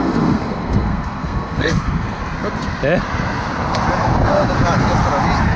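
Steady outdoor rumble of wind on the camera microphone mixed with road traffic.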